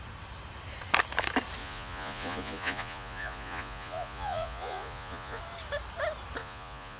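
Puppies whimpering: a run of short, faint, squeaky whines through the second half, after a few sharp clicks in the first half.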